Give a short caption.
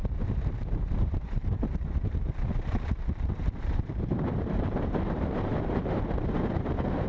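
Single-engine light aircraft's piston engine running at low power while taxiing, with heavy wind rumble on the microphone.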